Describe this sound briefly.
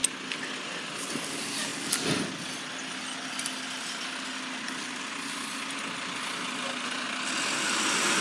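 Garbage truck's diesel engine pulling away and driving off.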